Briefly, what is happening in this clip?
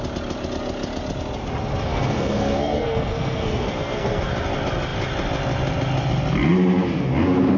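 Dirt bike engine revving up and down over and over with the throttle while riding, over a steady rush of noise.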